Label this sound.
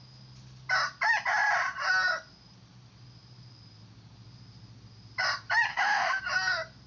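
rooster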